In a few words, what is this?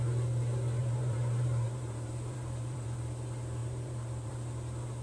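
washing machine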